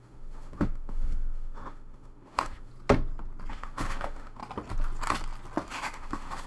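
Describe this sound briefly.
Upper Deck Champ's hockey card packs crinkling and rustling in their wrappers as they are pulled out of the cardboard box and stacked, with irregular taps and knocks of packs and box against the table.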